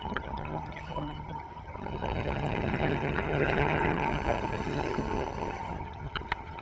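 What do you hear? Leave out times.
Scuba diver breathing through a regulator, heard underwater.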